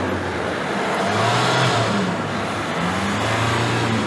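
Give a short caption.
Road traffic: motor vehicle engines running and passing, their pitch rising and falling several times over a steady background of road noise.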